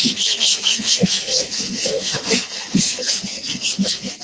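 Chalkboard being wiped clean by hand: quick back-and-forth rubbing strokes, several a second, loudest at the start and growing fainter.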